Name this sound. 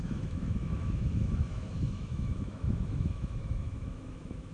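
wind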